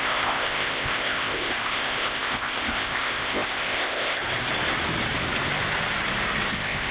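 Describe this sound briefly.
Steady rain, an even hiss of falling drops with no distinct rhythm.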